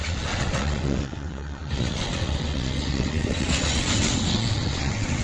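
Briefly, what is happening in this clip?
Union Pacific double-stack intermodal freight train rolling past: a loud, steady rumble of steel wheels on the rails, broken by irregular clanks and clatter from the container well cars.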